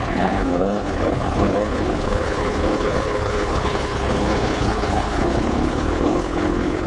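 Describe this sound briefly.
Enduro motorcycle engine running under throttle.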